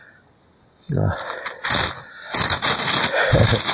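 A thin plastic bag crinkling and rustling as it is handled, in crackly bursts from about halfway through, with a short low thump near the end.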